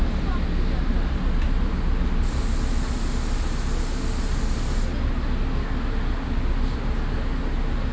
Zhudong Station, 新竹縣竹東鎮 - The train arrives
At the station platform, The train arrives